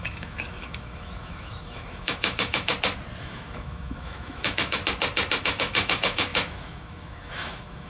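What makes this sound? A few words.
ratchet wrench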